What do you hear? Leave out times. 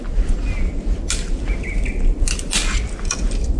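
Thin dry twigs snapping by hand in sharp, irregular cracks and clicks, some in quick clusters.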